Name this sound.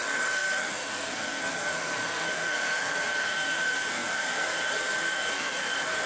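hair dryer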